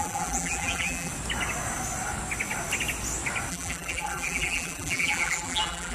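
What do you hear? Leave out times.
Small songbirds chirping and twittering in short, scattered calls, over a steady high whine and outdoor background noise.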